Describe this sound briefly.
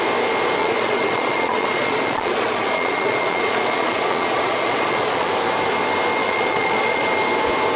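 Flatbed cutting plotter's vacuum hold-down blower running steadily, a whoosh with a thin high whine.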